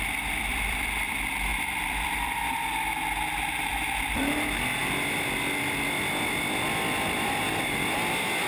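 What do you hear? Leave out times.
Sprintcar's V8 engine heard on board at racing speed, its pitch rising and falling as the throttle comes on and off.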